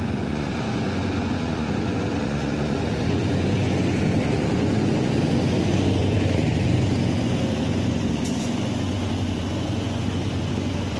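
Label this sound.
train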